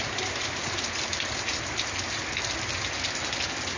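Steady rain falling on clay-tile roofs and cobbled paving: an even hiss dotted with many small drop ticks.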